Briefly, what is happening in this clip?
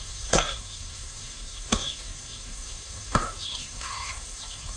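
An axe chopping into a hardwood tree trunk.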